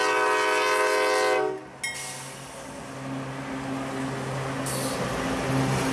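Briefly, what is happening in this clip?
A diesel freight locomotive's multi-tone air horn sounds three blasts for a grade crossing.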